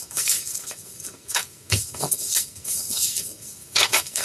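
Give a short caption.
Sheets of paper being handled, glued and folded by hand, with a run of rustling and crinkling.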